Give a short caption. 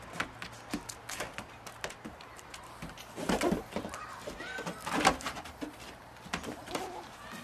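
Goat kids' hooves tapping and knocking on the roof of a small wooden playhouse as they hop and skip about, in irregular clusters of sharp knocks.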